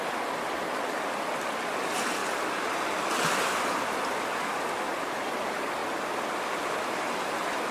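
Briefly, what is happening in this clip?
Ocean waves breaking on a sandy beach.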